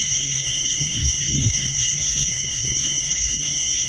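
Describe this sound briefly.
Steady chorus of insects trilling in several high, unbroken bands. Under it come a few low thumps and water sounds.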